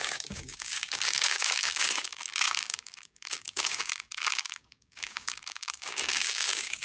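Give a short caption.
Clear plastic wrapping bag crinkling and rustling in several long bursts as it is worked off a diecast model and handled.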